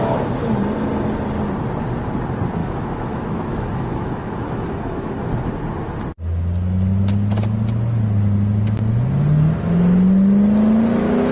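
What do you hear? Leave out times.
Ford Mustang Shelby V8 with its factory stock exhaust, heard from inside the cabin while driving.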